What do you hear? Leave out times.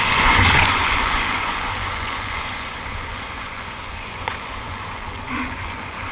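Whitewater surf rushing and churning around a kayak in the breakers, swelling as waves pass.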